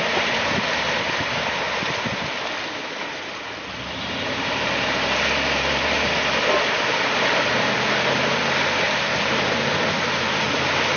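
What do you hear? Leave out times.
Dodge Ram 1500 pickup's engine revving hard under load as it ploughs through deep mud, over a steady rush of spinning tyres throwing mud and water.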